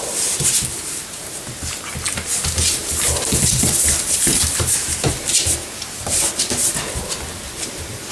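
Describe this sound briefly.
Four-week-old puppies play-fighting.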